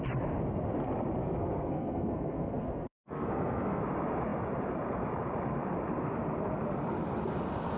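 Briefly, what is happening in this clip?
Steady rushing of a rocky stream and small waterfall, loud and even, changing abruptly a few times.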